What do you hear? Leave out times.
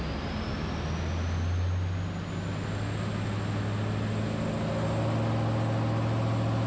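Holden VE SS ute's L98 V8 running on a roller chassis dyno through race exhaust pipes.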